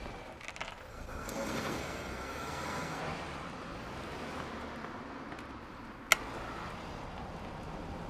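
A car pulling away from the kerb and driving off: engine and tyre noise swells about one and a half seconds in, then settles into steady noise. A single sharp click comes about six seconds in.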